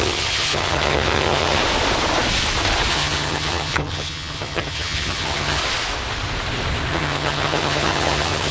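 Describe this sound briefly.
Wind buffeting an action camera's microphone over the rushing spray of a cable-towed wakeboard on the water, with a few sharp knocks as the board hits the box and rail features.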